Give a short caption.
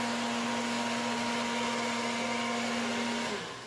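Electric blender running, its motor holding a steady whine over a whirring rush.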